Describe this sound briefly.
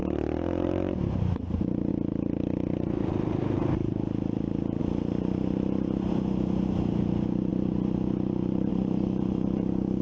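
Quad ATV engine running steadily under throttle, with rattling and clattering from the machine over bumps.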